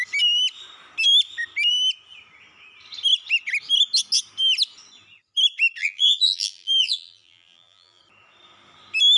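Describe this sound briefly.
Oriental magpie-robin singing: about a dozen bursts of rapid, loud whistled and chattering notes with quick up-and-down pitch sweeps, separated by short pauses.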